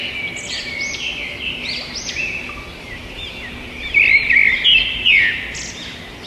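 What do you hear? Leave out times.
Birds chirping and twittering in quick, repeated trills.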